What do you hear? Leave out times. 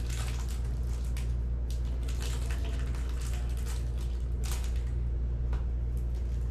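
Foil wrappers of Panini Hoops basketball card packs being torn open and crinkled by hand, in scattered short rips and rustles over a steady low hum.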